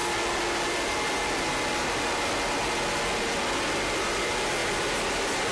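Emergency alert alarm boosted until it clips, heard as constant, extremely loud distorted noise with a few faint steady alarm tones showing through it.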